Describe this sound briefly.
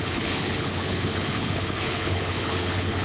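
Short SC-7 Skyvan's twin turboprop engines running steadily on the ground at close range, propellers turning: a loud, even roar with a low drone and a thin high whine.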